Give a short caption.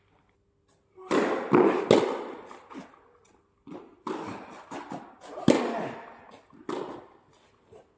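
Tennis ball struck by racket strings in a rally.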